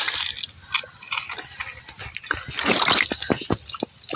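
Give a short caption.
Hands digging and scooping in wet mud and water, making irregular squelches, crackles and small splashes in bursts.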